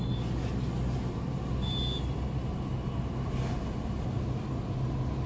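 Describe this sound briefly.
Car cabin noise while driving at road speed: a steady engine and tyre hum heard from inside the car, its low note rising and falling with the engine.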